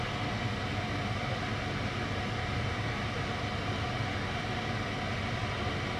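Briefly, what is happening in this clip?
A steady mechanical hum, like a fan or motor running in a kitchen, with faint background voices and light clinks of a metal pan being handled.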